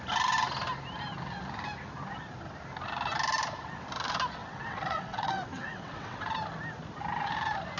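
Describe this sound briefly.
Flock of sandhill cranes calling: a steady chorus of overlapping calls.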